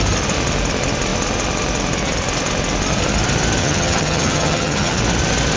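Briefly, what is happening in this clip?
Truck engine running as the truck drives slowly in a parking lot, its pitch rising and falling several times as it accelerates and eases off.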